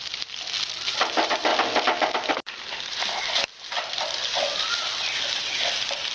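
Noodles and vegetables sizzling in a hot frying pan while being stirred and tossed, with a metal spatula and fork clicking and scraping against the pan. The sound breaks off sharply about two and a half seconds in, then the sizzle goes on more softly.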